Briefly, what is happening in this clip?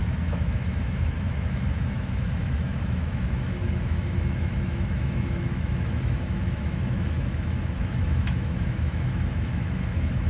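Boeing 787-8 cabin noise while taxiing after landing: a steady low rumble from the idling engines and rolling wheels.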